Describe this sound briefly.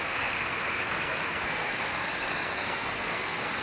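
Loud, steady rush of white water cascading over rock ledges in a small waterfall and rapids.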